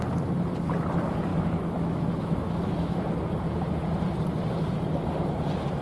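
Steady low drone of a small general cargo ship under way, mixed with the rushing wash of its bow wave and wind on the microphone.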